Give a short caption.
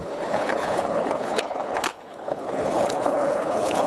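Skateboard wheels rolling steadily over concrete and asphalt, with several sharp clacks of the board popping and landing.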